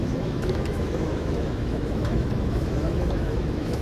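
Crowd murmur: many people talking at once, none clearly, over a steady low rumble of street noise.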